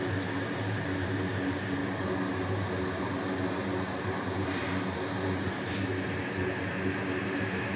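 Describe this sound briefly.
Hot air rework station running at the bench: a steady rush of air and fan whir over a low hum.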